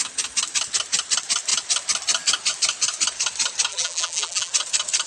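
Impact sprinkler on a riser pipe ticking rapidly and evenly, about seven ticks a second, as its spring-loaded arm knocks in and out of the water jet, over a faint hiss of spray.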